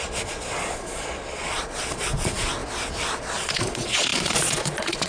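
A hand brush scrubbing a vinyl car roof, a quiet steady rubbing, with a brief louder burst of crackling and hiss about three and a half seconds in.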